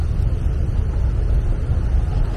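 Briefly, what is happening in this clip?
Steady low rumble.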